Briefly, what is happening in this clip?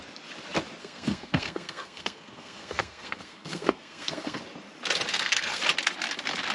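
Bedding and bags being handled: a plastic bag crinkling and rustling, with fabric shuffling and scattered light knocks.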